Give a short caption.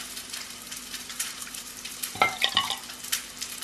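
A metal ladle scraping and clinking against a ceramic bowl and a stainless-steel food jar as soup is scooped and poured into the jar, with liquid slopping.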